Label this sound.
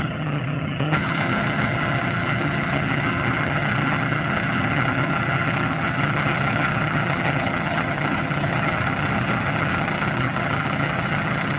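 tractor engine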